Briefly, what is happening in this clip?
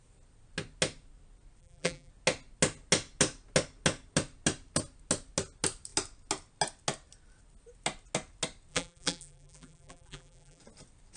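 Screwdriver working into the sealant-filled seam between an electric scooter's footplate and deck to pry them apart.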